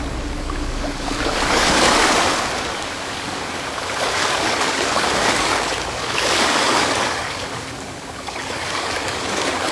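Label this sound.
ocean waves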